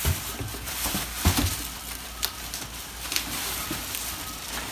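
Handling of gaming-chair parts and packing in a cardboard box: a few dull thumps, about a quarter second in and around one and a half seconds in, with rustling of plastic wrap and foam sheet.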